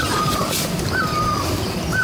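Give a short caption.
A bird calling over and over.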